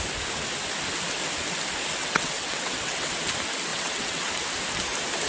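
Light rain falling as a steady, even hiss, with two faint ticks of drops.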